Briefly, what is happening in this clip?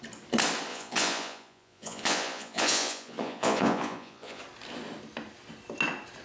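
Pneumatic nail gun firing nails into wooden boards.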